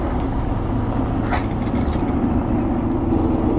Sound effects > Vehicles
final bus 11
bus, finland, hervanta